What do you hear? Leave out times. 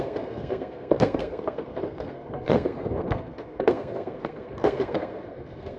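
New Year's fireworks and firecrackers going off all over a town: a continuous din of crackling and popping, broken by frequent sharp bangs.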